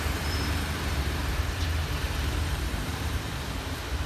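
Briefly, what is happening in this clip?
Low, steady rumble of a diesel express train pulling away along the track.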